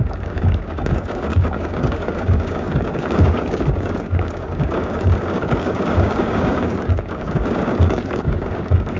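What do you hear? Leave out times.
Rain drumming on a car's roof and windscreen, heard from inside the moving car: a steady wet hiss with many irregular dull drop thuds.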